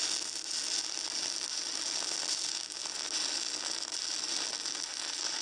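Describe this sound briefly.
Stick welding arc from a 1/8-inch 6010 electrode at 100 amps, crackling steadily as a weld is run along the gussets.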